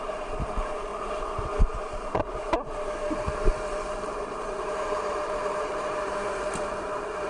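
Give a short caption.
Electric jet surfboard's jet drive running at speed over water rush: a steady whine made of several fixed tones.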